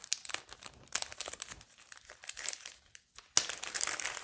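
Small packaging crinkling and rustling as capacitors are handled and picked out of their packet, with a sharp click about three and a half seconds in.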